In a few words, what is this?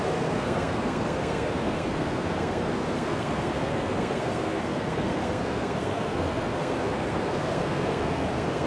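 ocean surf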